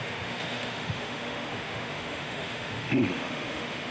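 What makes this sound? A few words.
altar bell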